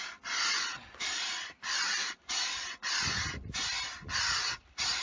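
Hand air pump inflating an inflatable boat: a rushing hiss of air with each stroke, close to two strokes a second, broken by a short pause at each turn of the stroke. A low rumble joins in about three seconds in.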